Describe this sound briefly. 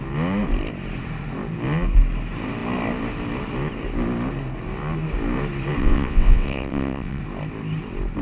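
KTM 250 SX-F four-stroke single-cylinder motocross engine revving up and falling off again and again as it is ridden hard through the gears, with a few sharp knocks along the way.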